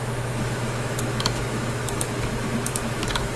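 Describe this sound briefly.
Computer keyboard keys and mouse buttons clicking now and then, some clicks in quick pairs, over a steady low hum.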